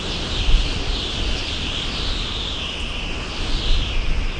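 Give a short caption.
Outdoor ambience: a continuous high, wavering chirring that swells and fades, with a low rumble underneath.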